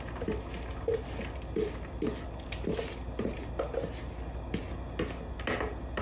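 A spatula knocking and scraping chopped green chilies out of a bowl into a saucepan of sauce: a string of short, irregular knocks, about two a second.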